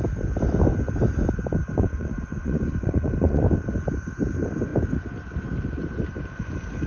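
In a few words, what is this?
wind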